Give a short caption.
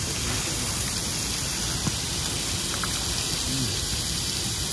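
Pork belly sizzling on a camping grill: a faint steady hiss, with a low rumble of wind on the microphone underneath.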